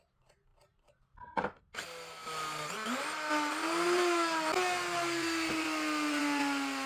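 A loud knock about a second in, then an electric wood router running and cutting along the edge of a wooden board, its motor pitch slowly sagging as it works.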